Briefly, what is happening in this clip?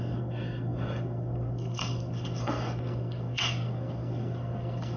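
A person biting and chewing andouille sausage, with a few sharp wet clicks and snaps.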